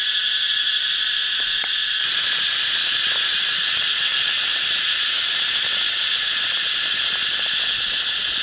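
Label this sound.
insects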